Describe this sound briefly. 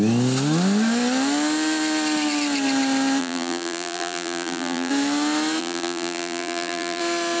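Kawasaki ZX-6R 636 inline-four, through an aftermarket Jardine exhaust, revved hard and held at high revs during a stationary burnout, with the rear tyre spinning against wet pavement.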